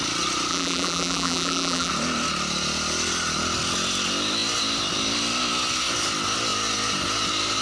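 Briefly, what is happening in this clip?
Honda CRF250R dirt bike's single-cylinder four-stroke engine running under load on a trail ride, its pitch rising and falling with the throttle, heard through a helmet camera.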